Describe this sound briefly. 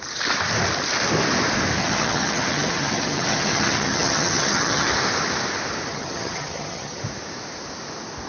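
Atlantic surf in the shallows: waves roll in and break with a rushing wash.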